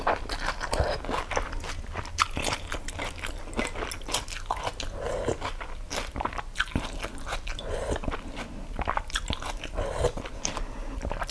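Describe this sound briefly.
Close-miked chewing and crunching of chicken offal in phở, mouth sounds and many small smacks.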